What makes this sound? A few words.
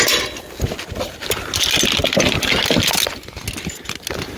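metal gear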